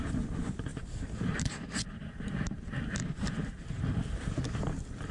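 A heavy, irregular low rumble of wind and handling noise on a boat-mounted action camera, with scattered short clicks and knocks, while a fish is played on a bent spinning rod from an inflatable boat.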